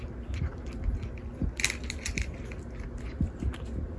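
Cat crunching dry kibble: irregular crunches, with a loud cluster of them about two seconds in.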